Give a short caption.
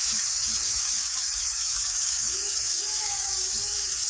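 Swai fillets frying in hot olive oil and butter in a nonstick skillet: a steady sizzling hiss, with a few dull bumps as a spatula is worked under the fish to turn it.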